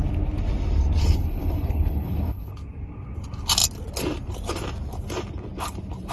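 Close-up chewing of a large bite of a Subway sandwich: wet crunching and smacking of the mouth, with sharper crunchy clicks in the second half.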